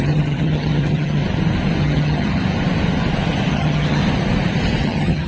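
Wind buffeting the microphone in a steady low rumble, over the wash of surf on the beach.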